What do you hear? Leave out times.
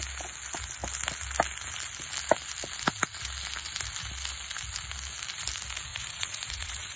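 Whole eels frying on a hot metal sheet over a wood fire.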